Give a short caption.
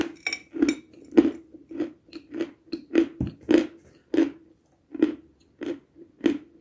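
A person biting and chewing a lump of dry Selyanochka powdered milk, with a dry crunch.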